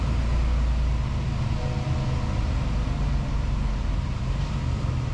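Steady drone of a Mercedes-Benz Actros tractor unit's engine with tyre noise from the wet road, heard from inside the cab while driving.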